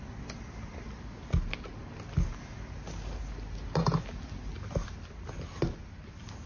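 A few short, soft knocks and taps, about five spread over several seconds, from the hand mixer's metal beaters and the stainless steel mixing bowl being handled; the mixer's motor is not running.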